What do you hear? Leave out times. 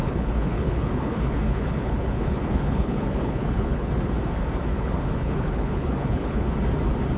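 Steady road noise of a vehicle driving at speed on a paved highway, heard from inside the cabin: an even rumble of tyres and wind, heaviest at the low end.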